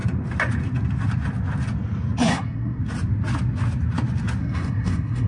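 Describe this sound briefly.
Hands working with tools and parts: scattered clicks and light rubbing.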